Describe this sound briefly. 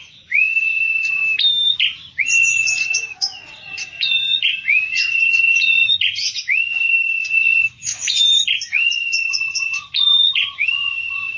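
Prinia (prenjak) calling over and over.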